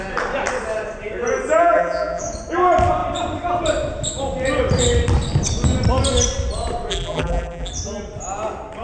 Driepikkelstraat, Gent, Belgium - Bouncing Birds